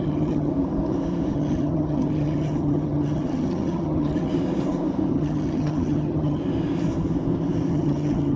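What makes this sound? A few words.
footsteps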